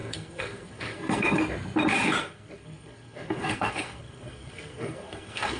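Metal kitchen utensils and cookware clattering and scraping in several short bursts, loudest about one and a half seconds in.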